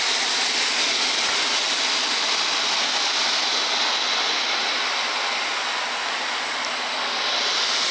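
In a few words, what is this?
air conditioner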